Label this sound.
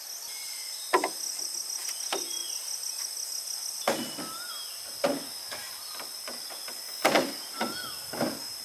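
rooster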